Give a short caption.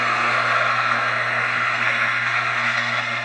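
A steady low hum.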